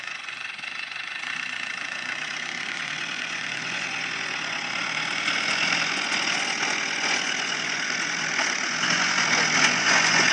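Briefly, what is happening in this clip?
Engine of a customized off-road jeep running under load as it drives over dirt mounds.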